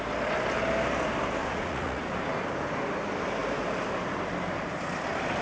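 Road traffic passing on a highway: an SUV and then a box truck rolling slowly by, giving a steady rush of engine and tyre noise.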